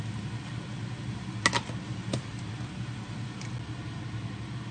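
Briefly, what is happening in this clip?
Steady low mechanical hum.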